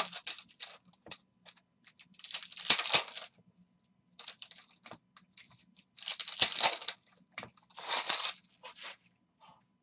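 Trading card pack wrappers being torn open and crinkled in about five short crackling bursts, which stop near the end.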